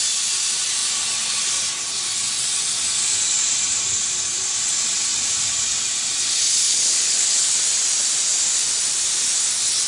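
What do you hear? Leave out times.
Steady, loud hiss inside the cab of a moving locomotive, strongest in the upper range, with the train's running noise faintly underneath.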